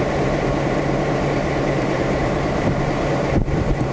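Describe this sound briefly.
GMD FP-9 diesel locomotive idling steadily, its EMD 567 engine giving a constant low hum.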